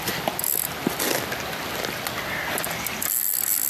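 Spinning reel being cranked on a lure retrieve, its gears whirring in spells: a short one about a second in and a longer one near the end.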